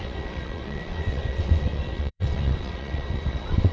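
Outdoor rumble of wind buffeting a phone microphone in irregular low gusts, with a faint steady high whine underneath. The sound cuts out completely for an instant twice.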